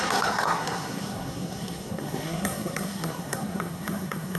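Scattered sharp clicks of celluloid-type table tennis balls striking tables and bats from the many tables around a large sports hall, with some high ringing, over the hall's steady low hum. A dense patter of clapping dies away within the first second.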